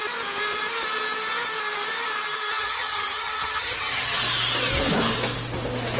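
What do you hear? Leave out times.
Dremel-type rotary tool with a small polishing wheel buffing guitar frets.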